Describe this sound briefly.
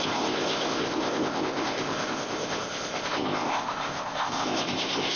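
Cloth rubbing wax shoe polish into the black leather upper of an R.M. Williams parade boot in fast, steady strokes.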